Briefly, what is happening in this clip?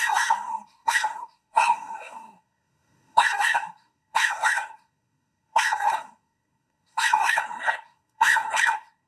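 Young miniature pinscher barking repeatedly at a piggy bank, sharp barks in quick groups of two or three with short pauses between.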